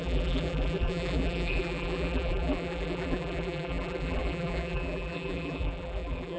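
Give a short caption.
Airflow buffeting the camera's microphone in paraglider flight: a steady rumbling wind noise that gusts unevenly.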